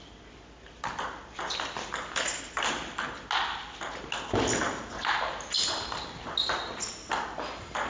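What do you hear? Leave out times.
Table tennis ball clicking.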